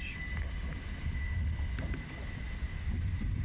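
A train rumbling low in the station, with a steady high-pitched whine that stops about one and a half seconds in and a few short squeaks.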